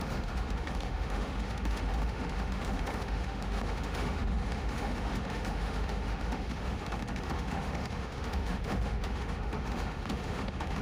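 Rain falling on a stationary car's windscreen and roof, heard from inside the cabin over a low steady engine rumble, with many small drop ticks and a couple of louder taps midway and later.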